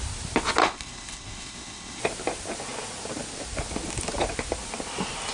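Small plastic clicks and taps from hands swapping parts on a Figma action figure: a sharp click just under a second in, then a scatter of faint ticks.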